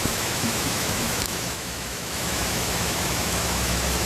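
Heavy downpour of rain falling in a steady hiss.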